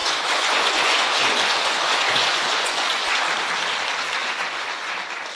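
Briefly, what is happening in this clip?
Audience applauding.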